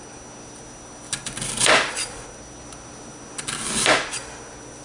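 Kitchen knife chopping through a peeled white radish and striking a plastic cutting board: two chops about two seconds apart, each with a light click just before it, slicing off thick rounds.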